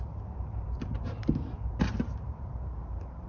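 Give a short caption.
A vinyl graphic sheet handled and pressed against a car's fender.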